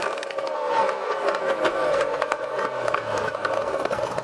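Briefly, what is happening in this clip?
2003 Yamaha 70TLR 70 hp two-stroke three-cylinder outboard running out of the water on a flushing hose.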